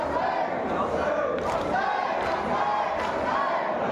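Crowd of men chanting a marsiya lament together, the mourners' hands slapping their bare chests in matam about once a second.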